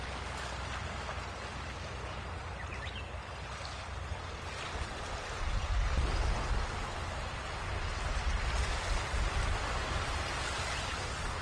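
Sea waves washing onto the shore in a steady rush, with a low rumble of wind on the microphone that grows stronger about halfway through.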